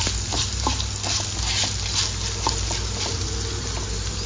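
Rice and orzo toasting in olive oil in a granite-coated pan over low heat, stirred with a wooden spatula. A steady light sizzle runs under irregular scraping ticks from the grains and spatula against the pan.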